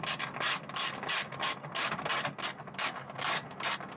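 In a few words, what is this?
ratchet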